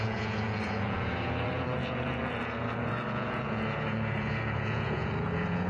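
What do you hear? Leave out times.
Racing sportbike engines running at speed on the track, several engine notes overlapping in a steady drone.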